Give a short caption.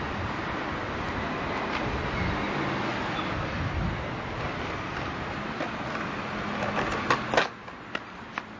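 City road traffic: a steady rumble of passing cars and heavier vehicles.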